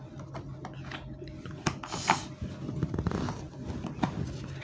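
A microSD card's cardboard-and-plastic retail pack being pulled open by hand. Scattered crackles and clicks, a short tearing rip a little over two seconds in, then another stretch of rustling about a second later.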